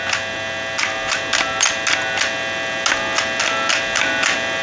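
Touch-tone keypad buttons of a Western Electric Trimline telephone pressed one after another, each press and release giving a short click, about seventeen clicks in all. The digits are being dialled into a line analyzer to check the keypad, over a faint steady hum.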